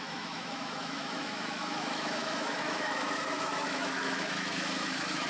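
A motor engine running in the background, growing steadily louder over several seconds.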